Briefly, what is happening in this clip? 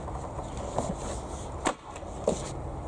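Staple gun firing staples through a plastic liner into the wooden sides of a planter box.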